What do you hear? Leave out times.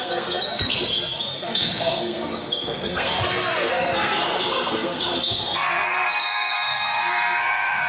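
Basketball game in a gymnasium: a ball bouncing and players' voices.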